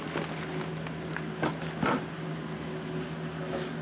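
Brown paper mailer envelope being handled and opened, with light paper rustles and a couple of small taps, then one loud, short noise about two seconds in as the box comes out. A steady low hum runs underneath.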